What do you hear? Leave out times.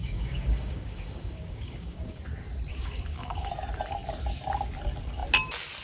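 Low handling rumble as hands rub spices into raw pomfret.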